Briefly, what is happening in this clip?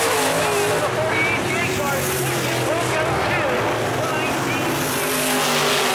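Several dirt-track modified race cars' engines running hard together, their pitches rising and falling continuously as the cars go around the oval.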